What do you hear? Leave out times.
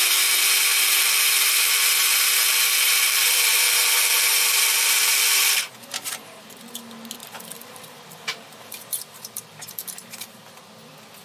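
Pillar drill running steadily while drilling holes in an aluminium plate.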